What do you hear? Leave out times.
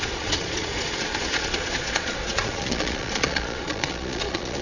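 N-gauge model freight train of container wagons and tank cars rolling past on the track.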